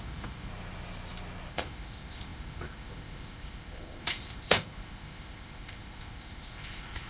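Hands working a clay sculpture: faint light rustling, with two sharp clicks about half a second apart midway, over a steady low hum.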